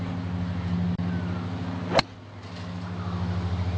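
A golf club strikes the ball in a full swing: one sharp crack about two seconds in. A steady low mechanical hum runs underneath.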